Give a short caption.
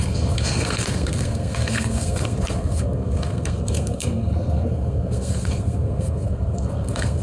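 Rustling of fabric and a paper-like pattern sheet being smoothed and pinned down by hand, with small scattered clicks of the pins, over a steady low hum.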